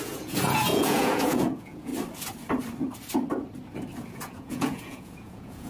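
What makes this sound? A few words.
arc welding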